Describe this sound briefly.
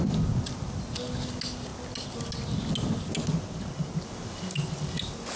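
Fly reel's click-and-pawl ratchet clicking in short, irregular spurts while a hooked fish is played on a bent fly rod, over a low rumble.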